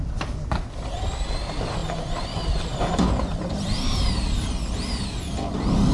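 Electric drill driving screws that fix cement fibre board to the steel frame, its motor whine rising and falling several times, with a few clicks and a sharp knock partway through.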